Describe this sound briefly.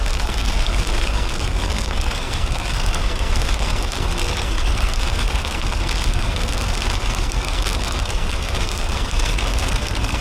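Heavy rain pattering on the windshield and roof of a moving 2010 Toyota Camry, over a steady low rumble of tyres on the wet highway.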